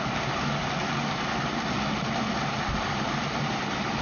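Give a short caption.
Water rushing steadily over a small rocky cascade.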